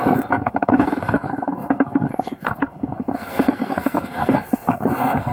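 Handling noise from a handheld camera being moved about: irregular knocks and clicks over a rustling.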